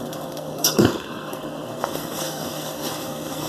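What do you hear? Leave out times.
A person drinking water from a stemmed glass and setting it down.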